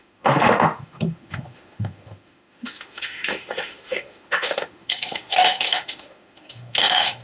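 Kitchen handling noise: glass spice jars clinking and knocking on the counter and cabinet shelf, and plastic measuring spoons rattling as one is pulled from a cup. It comes as a string of sharp clicks and rattles, loudest about half a second in and again about six and a half seconds in, when a low steady hum also starts.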